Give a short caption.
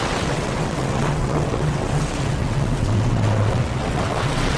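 Wind gusting on the microphone over the steady low drone of a large passing cargo ship's engine, with waves washing.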